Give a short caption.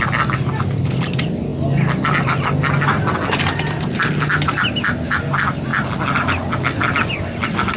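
A flock of ducks quacking continuously, many rapid overlapping quacks, with a couple of short lulls.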